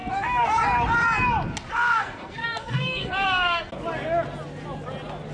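Several players or spectators shouting and whooping in high, rising-and-falling voices for about four seconds, with one sharp click just before two seconds in. After that a steady low hum remains.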